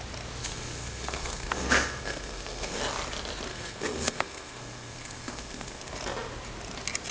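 Scattered light clicks and rustling handling noise, with a brief louder rustle about one and a half seconds in and a quick run of clicks near the end.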